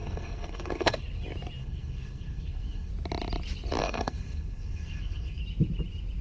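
Steady low rumble of wind and handling on a body-worn camera's microphone, with two short bursts of rustling about three and three and a half seconds in and faint bird chirps.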